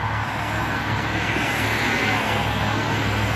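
Steady road-traffic noise from cars passing on a busy street, swelling a little as a vehicle goes by about halfway through.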